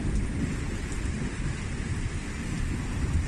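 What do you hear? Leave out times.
Steady rain during a thunderstorm, with a low, continuous rumble of thunder underneath.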